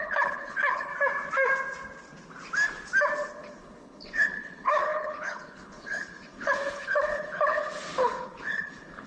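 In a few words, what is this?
dog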